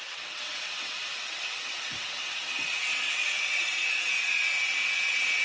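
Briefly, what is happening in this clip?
Steady hiss.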